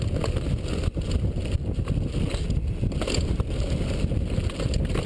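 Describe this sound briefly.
Wind buffeting an action camera's microphone, mixed with the rattle and jolts of a downhill mountain bike ridden fast over a rough dirt and stone trail.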